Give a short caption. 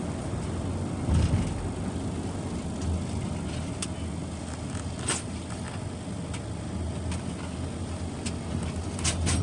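Steady engine and road noise heard inside a moving car's cabin, with a few sharp knocks or clicks along the way.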